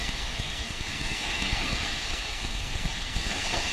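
Wind rumbling and buffeting on the microphone over a steady hiss of surf on the shore.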